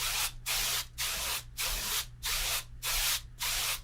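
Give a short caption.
Paintbrush bristles brushing back and forth across a stretched canvas.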